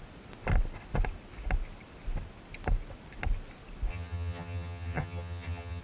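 Footsteps crunching on a gravelly dirt trail at a steady walking pace, about two steps a second.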